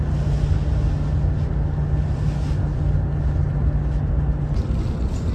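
A boat's engine running steadily, a low hum over a noisy wash; the hum steps up slightly in pitch about four and a half seconds in.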